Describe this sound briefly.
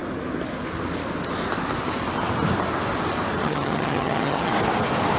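Outdoor seafront noise.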